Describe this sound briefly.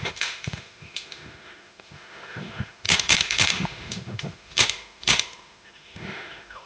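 Paintball markers firing close by in short groups.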